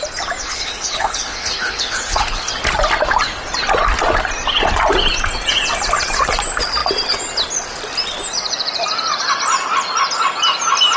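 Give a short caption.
Small birds singing and twittering.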